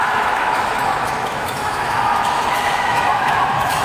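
A basketball game on a hardwood court: the ball is dribbled with scattered irregular bounces, under a steady echoing din of crowd and players in a large hall.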